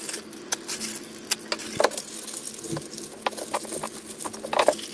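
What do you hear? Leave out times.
Crinkling and rustling of a small clear plastic bag as it is handled and cut open with a box cutter, with scattered sharp clicks of small plastic parts.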